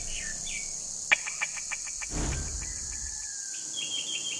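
Birds chirping and insects trilling over a steady high insect hiss. About halfway there is a quick run of clicks and a whoosh, and near the end a fast, regular cricket-like chirping sets in.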